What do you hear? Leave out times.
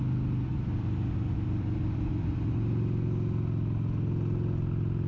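1996 Harley-Davidson XLH883 Sportster's air-cooled V-twin engine running at road speed, a steady exhaust note whose pitch shifts a couple of times.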